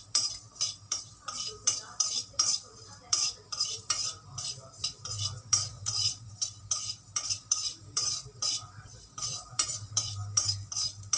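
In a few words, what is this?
spoon stirring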